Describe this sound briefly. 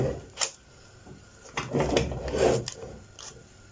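A metal baking pan being handled on a gas stove.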